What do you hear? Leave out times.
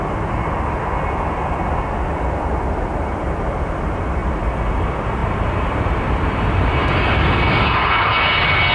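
Airbus A340-600's four Rolls-Royce Trent 500 jet engines spooling up to takeoff thrust.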